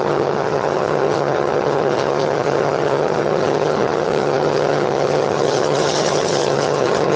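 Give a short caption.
Passenger-cabin sound of a KiHa 85 series diesel express railcar pulling out of a station.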